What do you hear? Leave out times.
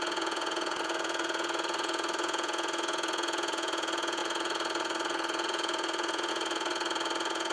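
8mm film projector running steadily: a constant mechanical hum made of several steady tones over a whirring hiss, unchanging throughout.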